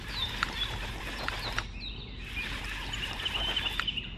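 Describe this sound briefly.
Birds chirping and singing around the water over a steady low outdoor rumble, with a few sharp faint clicks scattered through.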